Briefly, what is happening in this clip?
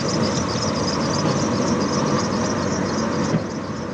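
Diesel engines of Peterbilt semi trucks running.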